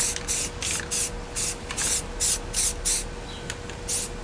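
Aerosol can of primer sealer spraying in short bursts, about two hisses a second, as a coat of primer goes onto a fibreglass motorcycle fairing.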